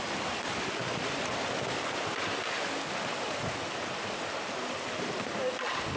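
A steady, even rushing hiss of water, broken by a few sharp clacks, the loudest near the end.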